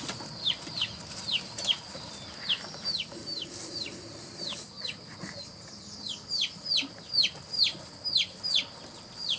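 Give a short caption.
Birds calling.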